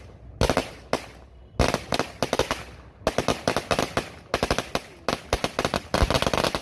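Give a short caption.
A long firecracker string, a Legend-brand 1000-round roll, going off on the ground.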